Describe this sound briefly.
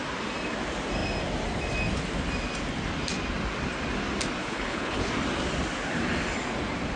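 Steady street traffic noise, a continuous wash of passing vehicles.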